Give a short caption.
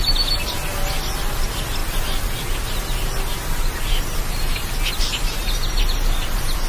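Countryside ambience: a steady low rumble of background noise, with small birds chirping and giving short trills now and then throughout.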